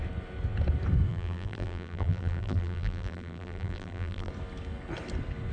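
Wind rumbling on the microphone and water lapping against a plastic kayak, swelling unevenly, with a few scattered light clicks.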